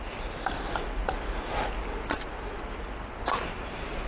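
Fox Aruru folding knife splitting wood: six sharp wooden knocks at uneven intervals, the loudest a little past two seconds in and another about three and a half seconds in.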